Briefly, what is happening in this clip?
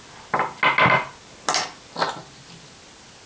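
An axe set down on a wooden tabletop: a few light taps.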